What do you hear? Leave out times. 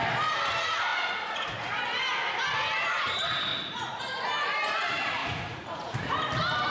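Indoor volleyball rally in a gym: the ball thudding off hands and arms now and then, under continual voices of players and spectators calling out, echoing in the hall.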